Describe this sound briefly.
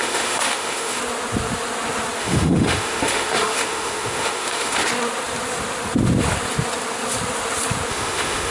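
Honeybees from a large, disturbed colony buzzing steadily in the air, with scattered sharp knocks and cracks of old wooden siding boards being pried and pulled off the wall.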